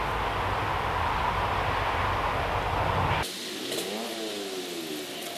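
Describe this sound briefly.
A small wood fire of newspaper and kindling sticks catching in a rocket stove's firebox.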